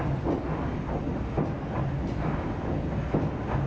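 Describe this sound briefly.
Triple-expansion marine steam engine running at speed, its cranks and rods turning with a steady churning and a regular beat of sharp knocks.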